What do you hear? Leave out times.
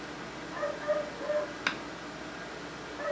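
A dog whimpering.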